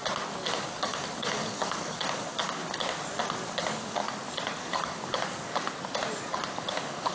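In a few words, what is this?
horse hooves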